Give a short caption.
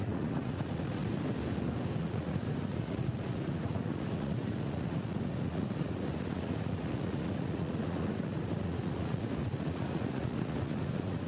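Motorcycle at riding speed: a steady rush of wind over the microphone mixed with engine and road noise, unchanging throughout.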